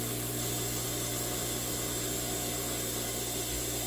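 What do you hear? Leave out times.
Steady low electric hum of an industrial sewing machine's motor left running idle.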